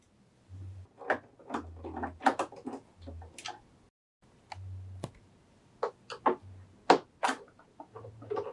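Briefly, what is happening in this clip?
Irregular small clicks, ticks and scrapes of a screwdriver working screws out of a Singer Confidence Quilter sewing machine's plastic housing, with occasional dull knocks as the casing is handled.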